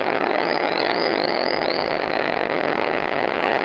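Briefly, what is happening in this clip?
Steady rushing noise of a train running on the rails.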